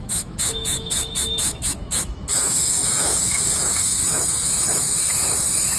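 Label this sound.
spray can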